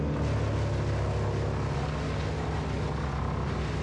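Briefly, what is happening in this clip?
A Bandit wood chipper chipping wood together with a Kubota mini excavator's diesel engine, a loud steady engine drone.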